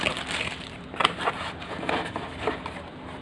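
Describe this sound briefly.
Cardboard box of a small aquarium air pump being handled and opened by hand: the flaps rustle and scrape, with scattered light clicks and taps.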